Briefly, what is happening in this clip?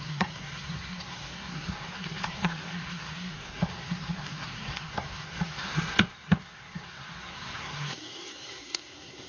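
Mud snails and chopped vegetables with doenjang and a little water sizzling in a frying pan while a spatula stirs them, with scattered scraping taps on the pan over a low steady hum.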